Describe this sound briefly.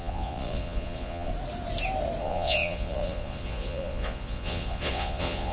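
Several spotted doves cooing.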